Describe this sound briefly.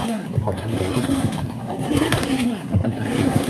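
Top-loading washing machine agitating a load of jeans.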